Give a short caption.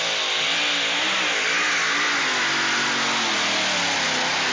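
Two-wheel-drive pulling truck's engine at full throttle, dragging a weight-transfer sled down a dirt track.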